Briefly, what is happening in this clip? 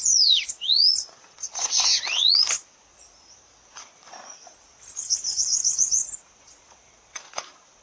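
Bananaquits singing.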